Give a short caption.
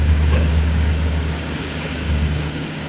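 A steady high-pitched whine over a low machine hum, with a few clinks and knocks from hand work on the generator engine's filters.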